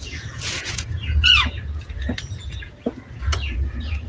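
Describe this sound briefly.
Baby Alexandrine parakeet chicks calling while being fed.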